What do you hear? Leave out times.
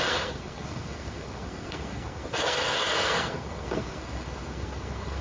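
A person's breathing while blowing up a party balloon by mouth.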